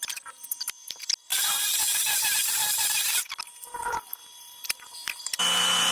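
Clicks and knocks of parts being handled, a loud hissing rush lasting about two seconds, then an electric pressure washer's motor and pump start near the end and run steadily with a low hum and a high whine, as the machine is test-run after its unloader-valve o-ring was replaced.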